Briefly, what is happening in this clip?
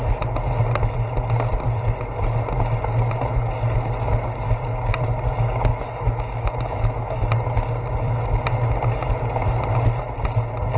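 Wind and ride noise on a handlebar-mounted GoPro Hero 4 on a moving bicycle: a loud, steady low rumble with frequent small clicks and knocks from the bike's vibration.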